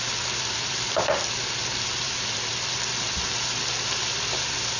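Oil sizzling steadily in a pan of onions and potatoes frying on medium-high heat. There are three short light clicks in the first second and a half.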